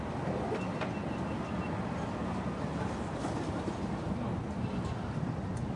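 Wind buffeting the microphone at the top of an open tower: a steady, rough low rumble.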